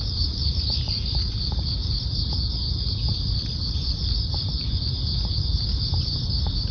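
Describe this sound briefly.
Steady chorus of singing insects, a continuous high, finely pulsing trill, over a low background rumble.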